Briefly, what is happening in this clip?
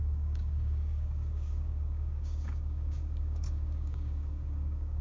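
Audi SQ5's 3.0-litre twin-turbo V6 diesel idling in Park, a steady low rumble heard from inside the cabin.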